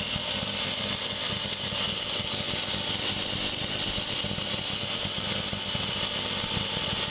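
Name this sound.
vacuum cleaner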